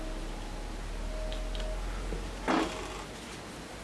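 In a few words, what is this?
knock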